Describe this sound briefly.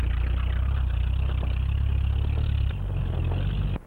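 An old open car's engine runs steadily as the car drives off.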